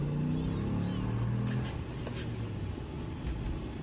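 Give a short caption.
2018 Ram 1500 pickup's engine under hard acceleration from about 25 to 50 mph, heard from inside the cab.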